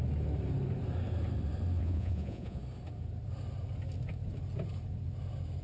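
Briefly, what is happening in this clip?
Supercharged 5.4-litre V8 of a modified 2007 Shelby GT500, heard from inside the cabin.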